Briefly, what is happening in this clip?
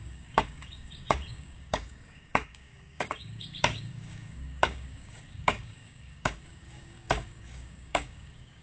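Machete chopping at bamboo poles.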